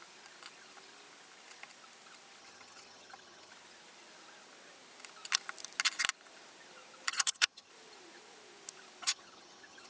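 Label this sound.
handling noise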